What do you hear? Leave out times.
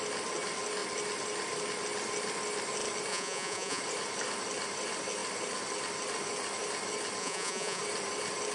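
Ceiling fan running at a steady speed: an even whoosh of moving air with a steady hum underneath.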